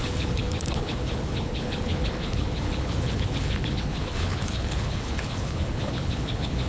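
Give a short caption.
Outdoor ambience.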